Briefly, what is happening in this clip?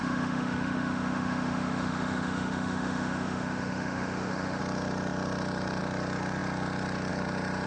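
Small gasoline engine of a salvage dewatering pump running steadily.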